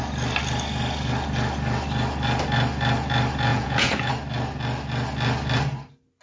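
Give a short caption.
Electric benchtop scroll saw running.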